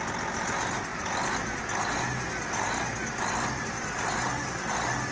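Scania V8 diesel truck engine running at idle on its first run after being fitted, with a rhythmic swell about twice a second.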